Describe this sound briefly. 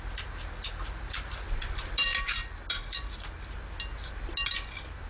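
Metal chopsticks and a spoon tapping and scraping on a ceramic plate: scattered light clicks.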